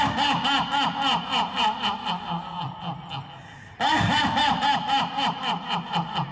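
A person laughing in two long bouts of rapid ha-ha-ha, each starting loud and fading away, the second starting about three and a half seconds in.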